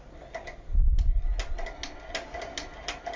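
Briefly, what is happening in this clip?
Kettel linking machine chain-stitching knitted pieces together: a fast irregular ticking of its needle and points.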